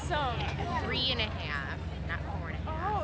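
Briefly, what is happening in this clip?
Indistinct voices talking nearby over a steady low engine rumble.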